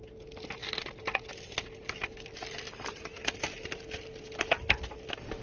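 Irregular crackling and crinkling clicks as hot caramelized sugar is poured onto a thin aluminium foil plate, with a faint steady hum underneath.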